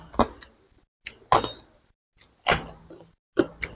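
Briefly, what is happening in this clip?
Crunching of crisp fried food being chewed close to a clip-on microphone.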